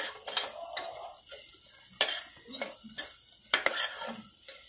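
A spatula stirring and scraping a thick onion and spice masala being sautéed in oil in a stainless steel pressure cooker pot, with irregular sharp scrapes and knocks against the steel and a faint sizzle underneath.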